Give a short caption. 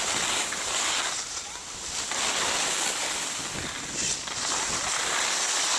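Skis sliding and scraping over packed snow: a continuous hiss that swells and fades with each turn.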